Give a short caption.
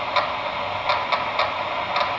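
Sensory-neuron action potentials from an isolated cockroach leg, played through a bioamplifier as irregular clicks and pops over a steady hiss.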